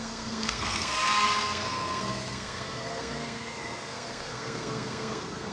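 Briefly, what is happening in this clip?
HO-scale model train running on the layout: a steady mechanical hum and whine.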